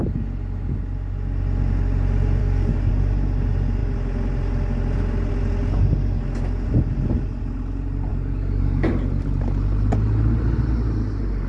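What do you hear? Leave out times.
Mecalac 12MX wheeled excavator's diesel engine running under load as it digs and dumps soil.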